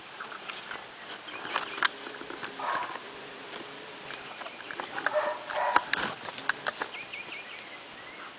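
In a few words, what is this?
animal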